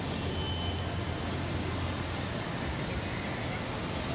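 Steady rumbling din of an indoor amusement park hall, a low hum under an even wash of noise, with a faint brief high tone about half a second in.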